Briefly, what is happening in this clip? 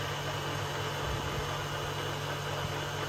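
NM byLW Q9+ vacuum laminating machine for phone screens running a laminating cycle: its pump hums steadily.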